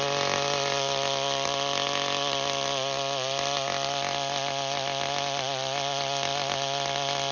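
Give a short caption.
A 62cc two-stroke earth auger engine held at high revs while the auger bores into soil.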